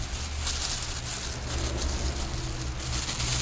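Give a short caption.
Woven plastic sack and a plastic bag rustling and crinkling as they are handled, over the steady low hum of an engine running.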